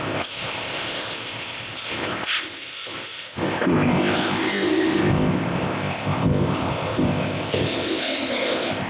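Hydraulic injection moulding machine running through a cycle. A short hiss comes about two and a half seconds in as the moulded basin comes off the mould core. Then the machine's hydraulics run louder and steadily from about three and a half seconds in as the mould closes again.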